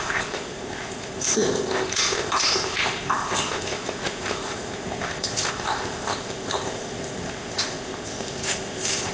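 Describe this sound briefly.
Noodles slurped in several short, loud sucks, between quieter chewing and small clicks of chopsticks against a stainless steel bowl.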